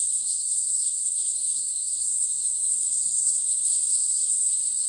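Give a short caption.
A steady, high-pitched chorus of singing insects, unbroken throughout, with a fainter lower-pitched layer beneath it.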